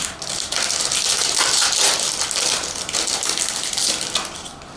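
Foil wrapper of a baseball card pack crinkling and crackling as it is torn open by hand, loudest about two seconds in and fading out near the end.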